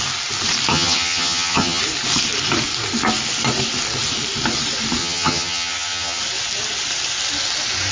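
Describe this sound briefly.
Beetroot cubes frying in hot oil in a pan, stirred with a wooden spoon.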